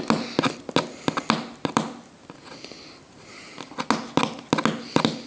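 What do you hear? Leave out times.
Small scissors snipping and picking at packing tape on a cardboard tablet box.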